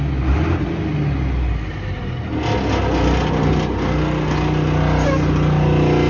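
Diesel engine of a 2003 Ashok Leyland bus running just after a cold start from about ten years of standing. About two seconds in it is revved to a higher, steady speed, then it drops back suddenly near the end.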